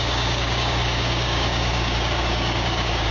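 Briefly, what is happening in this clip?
Rába Steiger articulated tractor's diesel engine running steadily under load while it pulls a seedbed cultivator across a field.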